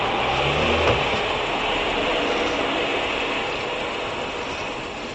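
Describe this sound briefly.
Road noise from inside a moving car, with a dense mechanical rattle, slowly getting quieter.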